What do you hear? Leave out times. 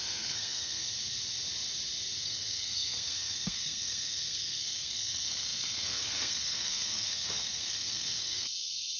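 Dense rainforest insect chorus, a steady high-pitched hiss.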